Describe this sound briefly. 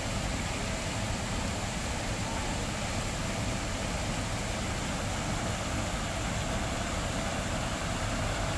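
Steady rushing of a large fountain's water jets, unbroken throughout, with a low rumble underneath.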